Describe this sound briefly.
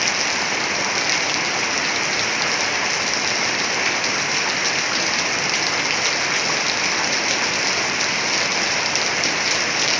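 Heavy rain falling steadily: a dense, even hiss of countless drops that holds the same level throughout.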